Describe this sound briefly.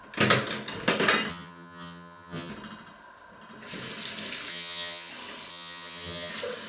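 A few knocks and clinks.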